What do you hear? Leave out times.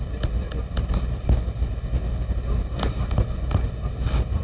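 Fingertip taps on a tablet's touchscreen while typing on the on-screen keyboard.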